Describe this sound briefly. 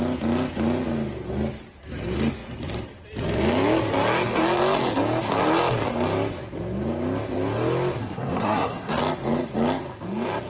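A car's engine held at high revs during a tyre-smoking burnout.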